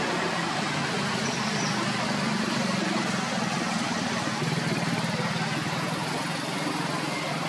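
Steady outdoor background noise: a continuous hiss with a low hum under it, like distant traffic, with no distinct animal calls.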